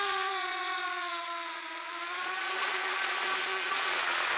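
Walkera Runner 250 quadcopter's brushless motors and propellers whining in flight over a rush of air noise. The whine slides down in pitch over the first couple of seconds, dipping briefly in loudness, then holds steady.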